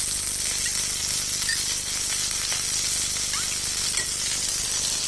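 Fish frying in a pan, a steady crackling sizzle. About four seconds in there is a single clink of a metal spoon against a glass bowl.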